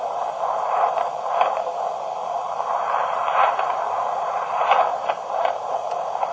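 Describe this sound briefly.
Narrow, tinny hiss and crackle played back through a microcassette recorder's small speaker, with scattered clicks.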